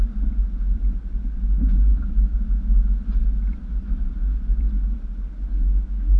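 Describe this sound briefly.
2007 Jeep Wrangler Unlimited Sahara's 3.8-litre V6 running as the Jeep crawls through a shallow rocky creek: a steady low rumble, with a few faint clicks.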